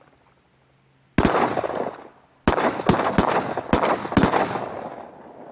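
Shotgun blasts during a duck hunt: a single shot, then about a second later five more in quick succession. Each shot trails off in a long echo.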